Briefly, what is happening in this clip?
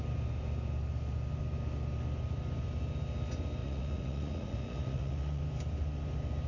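Piston engine and propeller of a Savage taildragger ultralight in flight, heard from inside the cockpit: a steady drone over wind rush.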